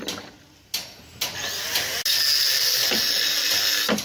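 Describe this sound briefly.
Hammers knocking on formwork and rebar.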